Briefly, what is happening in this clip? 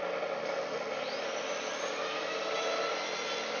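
Benchtop drill press running, its twist bit boring the centre hole through a wooden clock face.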